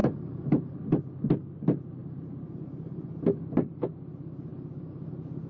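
A series of sharp knocks on a car's windshield, heard from inside the cabin as a man clears snow and ice from the glass: five quick strikes about two or three a second, a pause, then three more, over a steady low hum in the car.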